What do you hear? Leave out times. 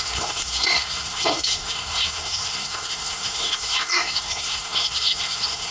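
Chopped vegetables frying in a stainless steel pot, a steady sizzling hiss, with a few light knocks as the pieces are stirred or dropped in.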